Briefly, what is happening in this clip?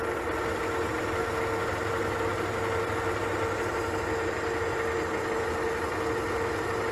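Metal lathe running steadily with a constant hum while a carbide insert takes a turning cut along the spinning metal workpiece.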